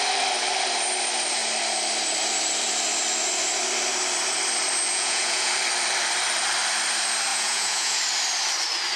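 Altered Peterbilt 379 semi truck's diesel engine running at full throttle under heavy load, with a loud high turbocharger whistle over the engine. Near the end the whistle and the engine both fall in pitch as the throttle comes off.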